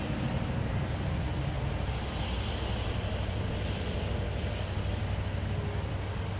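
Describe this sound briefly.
Airbrush hissing as paint is sprayed, the hiss cutting out briefly a few times as the trigger is let off, over a steady hum.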